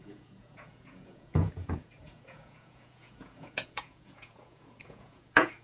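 Handling noises on a wooden table: two dull knocks about one and a half seconds in, a few light clicks, then a loud scraping and rubbing near the end as the camera is picked up and moved.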